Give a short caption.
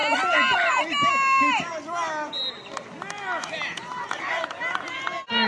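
Sideline spectators shouting and cheering, many raised voices overlapping at once.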